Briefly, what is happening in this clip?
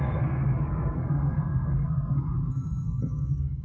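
Road noise heard from inside a moving car: a steady low rumble.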